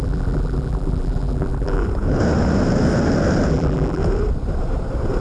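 Wind buffeting the microphone of a pole-mounted camera during a tandem paraglider flight: a loud, steady low rumble that swells for about two seconds in the middle.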